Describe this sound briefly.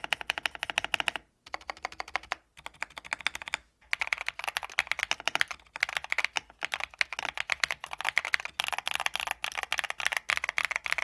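Typing on a Feker IK75 mechanical keyboard with factory-lubed switches.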